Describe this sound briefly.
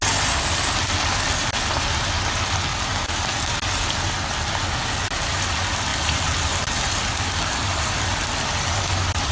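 Ackee and saltfish with onion and tomato sizzling in hot oil in the pot: a steady hiss with light crackles.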